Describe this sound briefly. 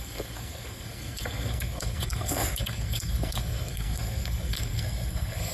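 Close-up eating sounds: chewing and lip smacking, heard as a string of short, sharp clicks, over a low steady rumble.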